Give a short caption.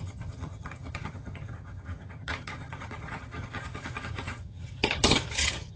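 Clear transfer tape on vinyl decal being rubbed down with a flat scraper and peeled back from a wooden board: irregular scratching and crinkling of plastic film.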